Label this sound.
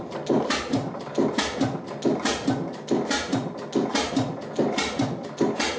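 stationary engine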